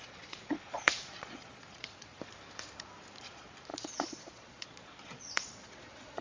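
Small clicks and knocks of a raw chicken leg and bamboo skewer being handled on a wooden cutting board, the sharpest about a second in. A bird gives a short high chirp every second or so.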